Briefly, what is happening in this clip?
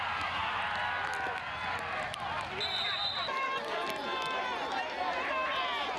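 Football crowd of spectators shouting and cheering, many voices overlapping throughout.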